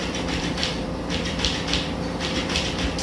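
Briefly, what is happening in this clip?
Flopping fish cat toy on a tile floor, its motorised tail flapping and rattling in bursts of fast ticking while a cat bats and bites at it.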